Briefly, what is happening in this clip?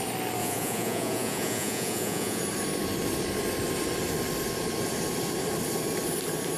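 The Jet Cat PHT 3 model turbine of a scale EC 145 model helicopter whines, over the rush of the turning rotors.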